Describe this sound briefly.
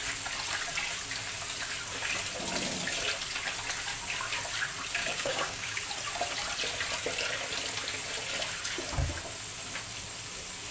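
Batter-coated small fish frying in hot oil in a frying pan.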